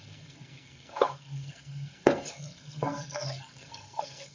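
Black plastic slotted spatula stirring boiled bottle gourd cubes into cooked chana dal and masala in a pot: a few short, wet scraping strokes against the pot.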